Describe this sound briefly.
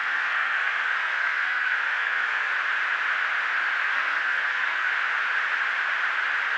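Steady hiss of static on a military aircraft's intercom recording, with no voices over it.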